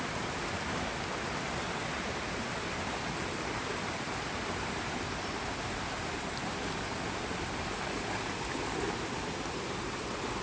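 Shallow woodland stream running over rocks: a steady, even rush of water.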